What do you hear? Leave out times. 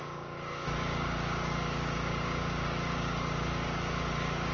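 Small gas engine of a Black Diamond hydraulic log splitter running steadily.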